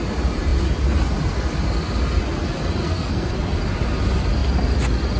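Steady low rumble of wind on a handheld microphone, with a faint high insect drone coming in about halfway through.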